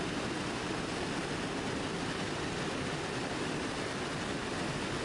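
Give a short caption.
Mountain creek rushing over mossy boulders in whitewater, a steady loud rush of water.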